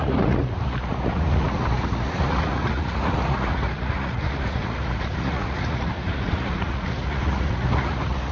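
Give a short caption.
Strong wind buffeting the microphone over choppy sea water.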